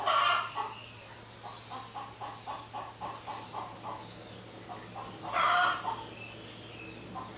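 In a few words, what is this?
chicken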